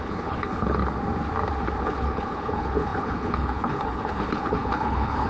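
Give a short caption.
Steady rush of airflow past a hang glider in flight, with a faint wavering whistle.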